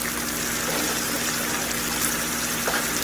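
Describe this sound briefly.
A pot of pasta in creamy feta and tomato sauce sizzling and bubbling steadily on the stove, with a steady low hum underneath and a couple of faint clicks.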